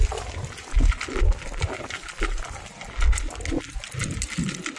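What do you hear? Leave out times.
Two cats crunching dry kibble from a shallow plate: a dense, irregular run of small crunches and clicks, with a few heavier low thumps mixed in.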